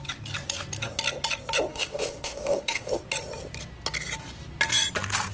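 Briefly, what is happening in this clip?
Spoon scraping and tapping against a mortar while scooping out pounded spice paste.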